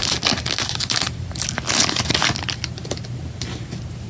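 Foil wrapper of a Pokémon trading-card booster pack being torn open by hand: a quick run of crinkly rips and crackles, loudest about two seconds in, then dying down as the pack comes open.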